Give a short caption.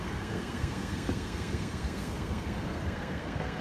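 Diesel multiple-unit trains at a station platform. A unit's engine and wheels rumble louder as it runs past close by.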